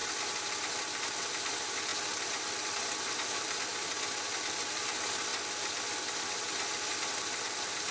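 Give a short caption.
Chinese mini lathe, driven by a three-phase motor on a VFD through a belt and cast-iron taper-lock pulleys, running steadily while taking a feed cut along the diameter of an aluminium ring. A steady high whine sits over the motor and belt hum.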